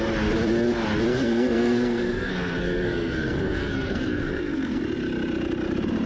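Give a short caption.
Dirt bike engine revving up and down as it is ridden, its pitch rising and falling with the throttle.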